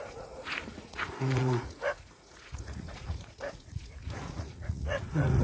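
Yoked Ongole bulls hauling a weighted tyre sled on a dirt track: scattered sharp clicks and clops from hooves and gear, with one short, low, steady-pitched call about one and a half seconds in. Near the end a rough, louder dragging noise sets in.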